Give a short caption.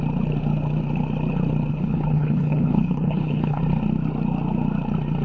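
Outboard motor running steadily under way, heard from underwater beside its spinning propeller: an unbroken low drone.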